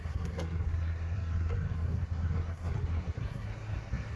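A steady low engine rumble runs throughout, with a few faint metal clicks from an adjustable wrench working loose the small bleed screw on the head of the last diesel fuel filter.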